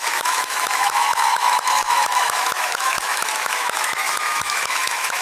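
Audience applauding steadily. One nearby pair of hands stands out above the rest, clapping a sharp, even beat of about five claps a second.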